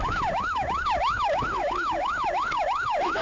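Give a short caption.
Police siren, loud, first in a two-tone hi-lo pattern.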